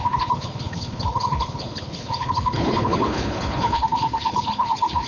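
A bird calling: a rising whistled note repeated about once a second, then from about halfway through a fast run of short notes at the same pitch. A brief rustle sounds in the middle.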